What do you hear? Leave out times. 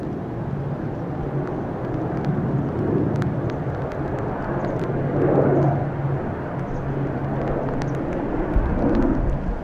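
ATR 72-600 twin turboprop climbing out overhead after take-off.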